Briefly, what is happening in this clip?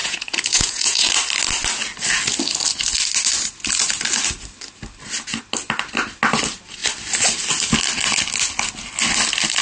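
Paper parcel packaging being crumpled and torn by hand, in irregular rustling bursts with short pauses between them.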